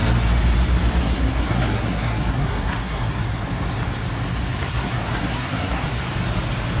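Ford E-Series box truck's engine idling: a steady low hum, slightly louder in the first second or so.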